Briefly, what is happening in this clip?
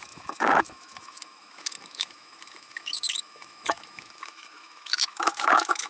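Irregular rustling, crinkling and clicking from things being handled.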